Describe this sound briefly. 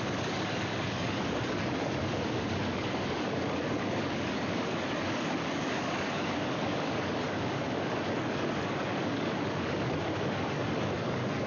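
A freight train of double-stacked garbage containers on well cars rolling past at steady speed: a loud, even noise of steel wheels running on the rails.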